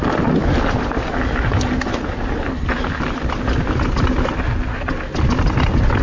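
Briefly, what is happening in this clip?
29-inch Canyon Torque AL mountain bike riding fast down a dirt and gravel downhill trail: knobby tyres rushing over the loose surface, with constant rattling and knocking from the chain, frame and suspension over bumps and wind rushing over the microphone.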